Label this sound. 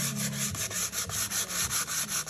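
sandpaper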